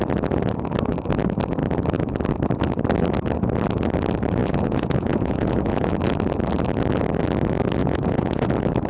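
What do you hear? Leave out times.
Mountain bike rolling and rattling over a rough dirt track while coasting, with wind on the camera microphone.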